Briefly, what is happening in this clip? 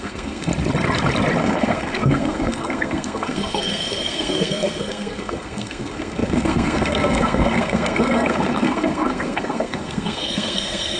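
Scuba regulator breathing underwater.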